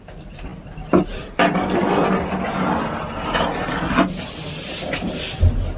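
Thin wooden rolling pin rolling out baklava dough sheets on a wooden board: a steady rubbing, with a few light knocks.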